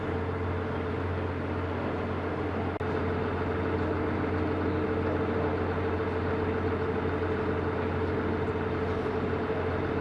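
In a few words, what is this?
engine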